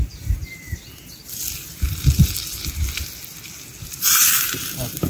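Outdoor ambience of wind buffeting the microphone in irregular low gusts, with a short hiss about four seconds in.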